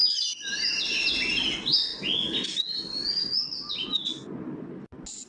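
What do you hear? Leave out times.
Birds chirping and singing: many quick, overlapping rising and falling calls, with no let-up.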